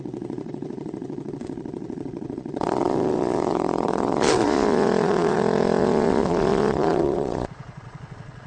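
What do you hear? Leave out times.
Motorcycle engine idling steadily.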